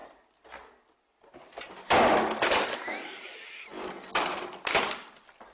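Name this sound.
chairs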